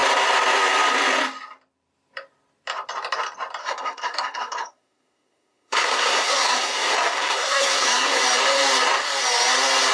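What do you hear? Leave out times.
Angle grinder rigged as a small wood lathe, its motor running with a steady whine while a chisel scrapes a spinning wooden dowel, the pitch wavering as the cut loads the motor.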